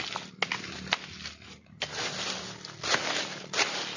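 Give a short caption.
A bolo (machete) blade repeatedly chopping and scraping into dirt and dry leaves, covering a newly planted coconut with soil.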